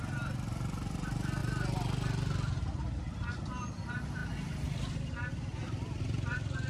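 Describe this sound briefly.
Street traffic.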